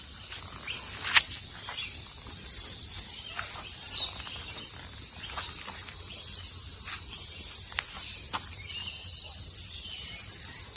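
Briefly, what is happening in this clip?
A steady, high-pitched insect chorus with faint scattered ticks underneath.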